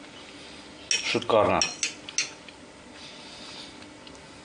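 Cutlery clinking against a ceramic plate: a sharp clink about a second in, then two lighter ones around two seconds in.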